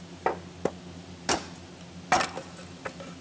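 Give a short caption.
Kindling being chopped from wood scraps.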